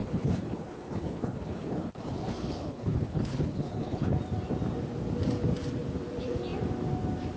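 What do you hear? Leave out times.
Wind buffeting the camera microphone in an uneven low rumble, with faint murmured voices and a few light knocks underneath.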